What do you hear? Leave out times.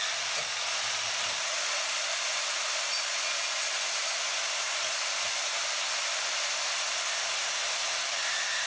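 Bauer 10-amp variable-speed portable bandsaw running steadily, a constant even motor-and-blade noise that does not change.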